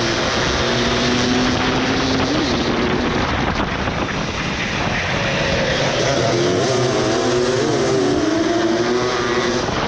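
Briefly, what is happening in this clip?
Racing motorcycle engines revving hard, heard close up from onboard one bike in a pack. The pitch climbs and drops in repeated sweeps as the bikes accelerate and shift, with several engines overlapping.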